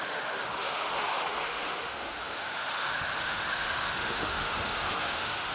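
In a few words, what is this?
water slide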